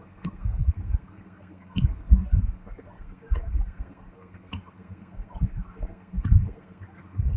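Computer mouse button clicks as labels are picked up and dropped: about seven sharp, faint clicks spaced one to two seconds apart, with dull low knocks between them.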